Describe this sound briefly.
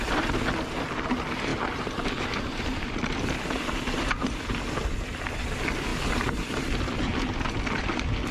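Wind buffeting the microphone and tyres running over a rough dirt trail as a Kona Process 134 mountain bike is ridden, with many small rattles and knocks from the bike.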